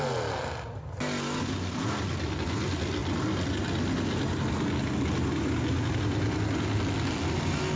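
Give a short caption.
Big-block V8 engine of a mega mud truck revving hard, its pitch rising and falling again and again as it is driven through deep mud.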